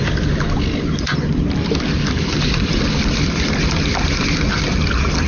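Steady low wind rumble on the microphone with water noise from the shoreline, and one sharp click about a second in, typical of a spinning reel's bail arm snapping shut after a cast.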